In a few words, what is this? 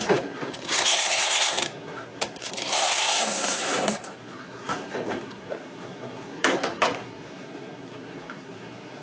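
coins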